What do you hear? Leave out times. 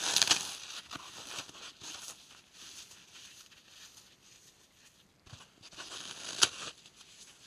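Dry, slightly baked gridded floral foam being broken and crushed by gloved hands.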